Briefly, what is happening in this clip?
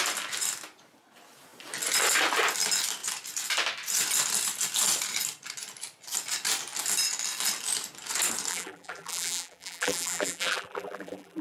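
Small pebbles and shells clicking and clattering as they are dropped into a plastic bottle.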